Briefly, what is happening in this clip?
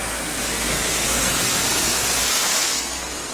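Steady rush of heavy rain and running flood water on a street, with cars driving through the flood water: three louder swishing rushes of tyres throwing up spray, the first two cutting off abruptly.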